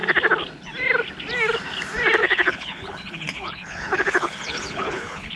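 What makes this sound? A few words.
frog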